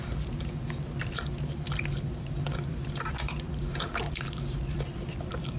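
Person chewing a mouthful of chunk cornstarch, with scattered soft crunches and clicks over a steady low hum.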